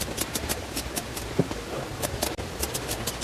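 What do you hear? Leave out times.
Scissors snipping through layered fabric, a quick series of short, faint snips as an opening is cut out.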